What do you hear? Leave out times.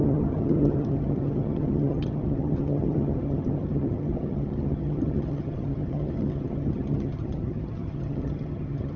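Thunderstorm: steady rain with deep rolling thunder.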